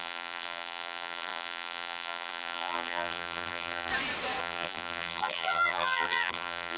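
Steady rushing and splashing of water pouring down the stepped granite channels of a plaza fountain. It eases about halfway through, and people's voices call out loudly near the end.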